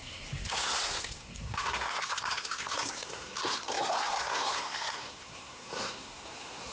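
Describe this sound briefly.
Boston Terrier wading and pawing in shallow water in a plastic kiddie pool, splashing in several bursts.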